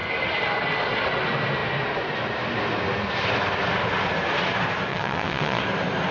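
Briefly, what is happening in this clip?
Airbus A320-family twin-engine jet airliner climbing out after takeoff: its engines give a loud, steady roar with a high whine that slowly drops in pitch.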